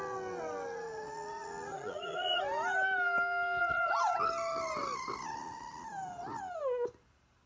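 Boston Terrier howling: long, wavering howls that bend up and down in pitch, ending in a falling note about seven seconds in.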